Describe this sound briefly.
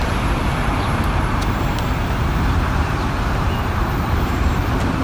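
Steady outdoor road-traffic noise, an even low rumble and hiss with no distinct events.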